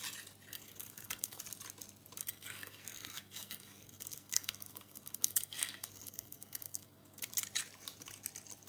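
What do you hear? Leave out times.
A knife cutting dry, brittle bar soap.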